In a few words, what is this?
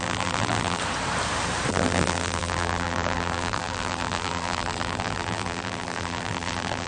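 rain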